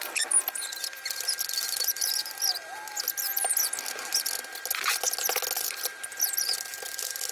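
Soldering iron working flux-coated header pins on a circuit board: the flux sizzles and crackles in quick high ticks, with a few small squeaks. There is a sharp click just after the start.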